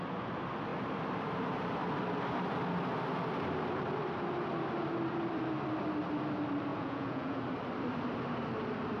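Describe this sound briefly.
Santiago Metro train pulling into an underground station platform: a steady rumble of wheels and motors, with a whine that falls in pitch as the train slows.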